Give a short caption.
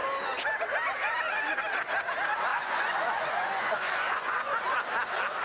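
A congregation of many people laughing at once, in dense overlapping peals and whoops that run on without a break. This is the uncontrolled 'holy laughter' of a charismatic meeting, taken as a move of the Holy Spirit.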